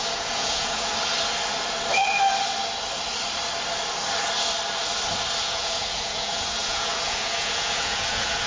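Steam hissing steadily from the standing GWR Saint class 4-6-0 steam locomotive 'Lady of Legend', with one short whistle toot about two seconds in.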